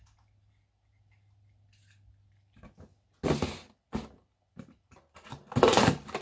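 Box cutter slicing through the tape and cardboard along the top of a shipping box: a few short rasping cuts in the second half, the longest and loudest near the end.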